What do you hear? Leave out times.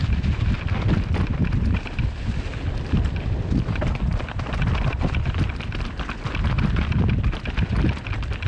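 Wind buffeting a helmet-mounted microphone during a fast mountain-bike descent, over the steady rumble of a steel hardtail's tyres rolling on a dirt trail strewn with dry fallen leaves. The noise is continuous.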